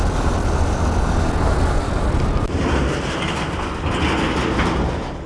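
Riding noise from a motorcycle on the move: steady wind rumble on the microphone over the engine and road. It eases off slightly about three seconds in.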